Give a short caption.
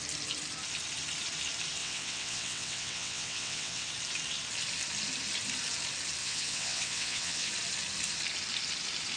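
Marinated chicken pieces sizzling as they shallow-fry in oil in a pan, a steady dense hiss.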